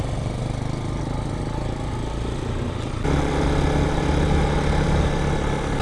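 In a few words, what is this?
motorcycle engine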